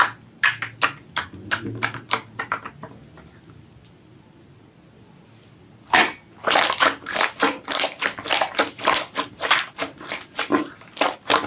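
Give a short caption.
Hands squeezing and kneading slime: quick runs of sticky clicks and pops as trapped air bubbles burst.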